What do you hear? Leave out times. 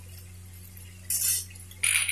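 A metal spoon scraping and clinking against a steel kadhai while diced potatoes and tomatoes are stirred, in short scattered strokes over a steady low hum.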